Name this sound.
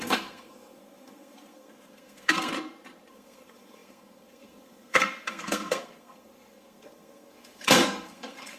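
microwave oven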